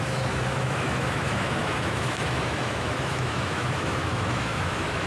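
Steady urban outdoor background noise: a constant hiss with a low hum underneath, from distant road traffic.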